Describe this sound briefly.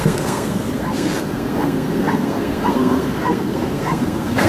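Elephant seals calling on a breeding beach.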